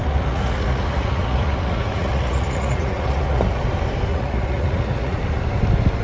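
Steady low rumble of a motor vehicle, engine and road noise with no distinct events.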